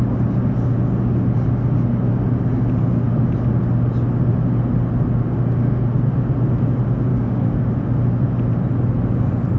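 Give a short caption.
Steady interior running noise of an N700-series 7000-subseries Shinkansen car moving slowly along the platform on arrival at a station.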